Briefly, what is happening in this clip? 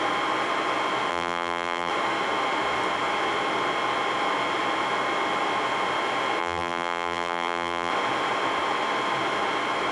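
IBM x3250 rack server's cooling fans running steadily while it boots: an even rush of air with a few steady whining tones in it.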